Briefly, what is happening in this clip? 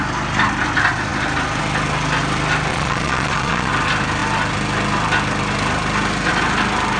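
Honda GX270 single-cylinder engine on a concrete mixer running steadily at a constant speed.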